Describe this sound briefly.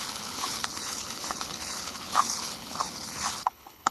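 Camp cooking: a metal spoon scraping and clinking in a lightweight aluminium cooking pot, in several bursts.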